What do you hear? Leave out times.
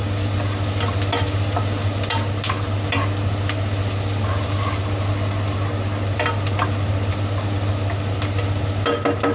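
Sliced onions sizzling as they fry in a non-stick pan, stirred with a wooden spatula that knocks against the pan now and then.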